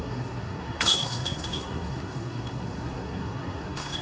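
Disc golf basket chains rattling and jingling as putted discs strike them, twice: a loud clash about a second in and a softer one near the end. A steady low hum runs underneath.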